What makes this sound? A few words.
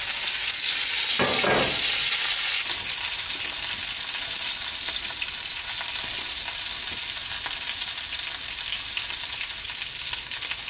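sizzling skillet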